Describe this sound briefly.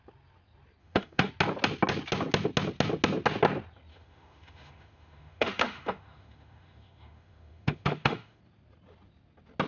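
Claw hammer nailing a wooden rib to the meranti planks of a jukung boat hull.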